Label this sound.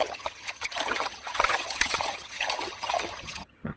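fish splashing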